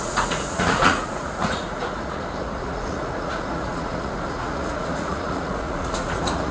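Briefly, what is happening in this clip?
Steady running noise of a moving city bus, heard from inside.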